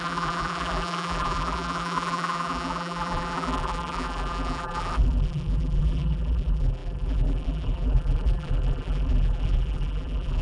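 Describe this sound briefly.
Kubota ZT140 single-cylinder diesel engine of a two-wheel walking tractor running steadily under load as it pulls a loaded trailer through mud.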